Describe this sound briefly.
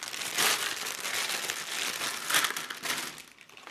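Clear plastic wrapping on a new appliance crinkling and rustling as it is handled, in irregular bouts with a few sharper knocks and rubs of the packing.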